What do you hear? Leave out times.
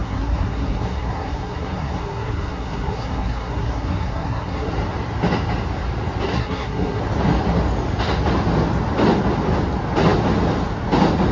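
Cabin running sound of a Kintetsu 9000 series electric train at speed: a steady rumble of wheels on rail.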